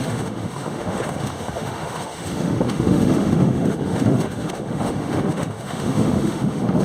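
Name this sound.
water splashing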